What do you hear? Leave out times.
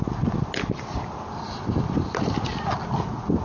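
Infield softball practice: four sharp cracks of the ball off the bat and into the glove, with shoes scuffing and crunching on the dirt infield.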